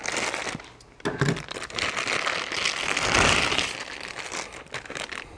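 Packaging crinkling and rustling as the wheelchair's battery charger is unwrapped, handled in irregular bursts and loudest a little past the middle.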